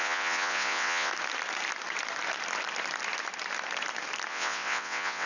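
Theatre audience applauding: dense clapping that thins out and fades toward the end.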